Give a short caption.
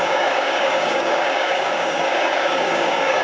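CNC mill's indexable end mill with APMT 1003 carbide inserts cutting steel: a steady milling noise as the cutter feeds along the block on a light finishing pass at slowed feed.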